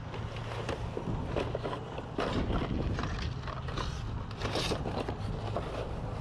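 Cardboard model-kit boxes being handled and shuffled in a cardboard box: a few short scrapes and knocks of cardboard on cardboard, over a steady low rumble.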